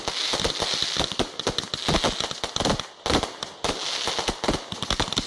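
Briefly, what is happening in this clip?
Fireworks display in full barrage: aerial shells bursting one after another in quick, unbroken succession, with crackling stars mixed in.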